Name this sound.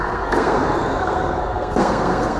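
tennis ball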